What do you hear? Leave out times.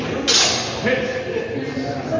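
Steel longsword blades clashing in sparring.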